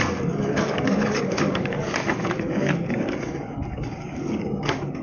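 Paper handling on a dot matrix printer's tractor feed: continuous fanfold paper is fitted onto the sprocket pins, giving faint rustling and a few sharp plastic clicks, the clearest about two seconds in and near the end, over a low steady hum.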